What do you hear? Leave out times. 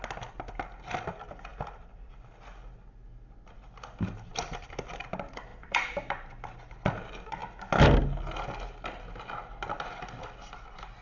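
Handling noise from unpacking a headset: a moulded plastic tray and packaging rustling and clicking as the earbuds and cable are pulled free.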